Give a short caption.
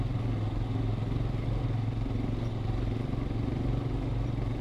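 Motorcycle engine running steadily at an even pitch, heard from the rider's own bike while riding a rough dirt track.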